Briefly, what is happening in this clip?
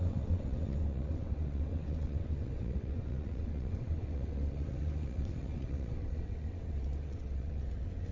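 Road noise of a moving car heard from inside the cabin: a steady low rumble of engine and tyres.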